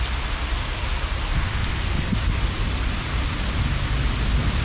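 Steady rain falling, drops landing on wet grass and in puddles on concrete, with a low rumble underneath.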